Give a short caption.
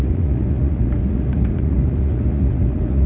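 Steady low rumble of an airliner cabin, engine and airflow noise heard from inside the plane, with a faint steady hum over it.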